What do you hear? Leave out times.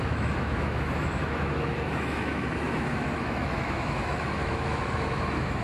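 City street traffic with heavy buses running.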